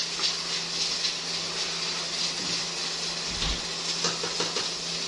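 Bitter gourd (karela) slices deep-frying in hot oil in a karahi, a steady sizzle, with a few light clinks of a metal slotted spoon against the pan about four seconds in.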